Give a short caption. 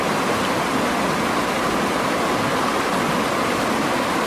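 Fast-flowing, turbulent river water rushing steadily.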